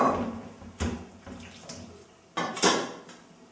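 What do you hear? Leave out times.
Stainless steel pasta pot and colander knocking against each other and the counter while cooked spaghetti is drained: about seven sharp metallic clanks with short ringing tails.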